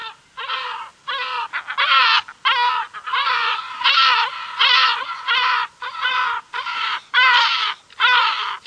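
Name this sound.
gull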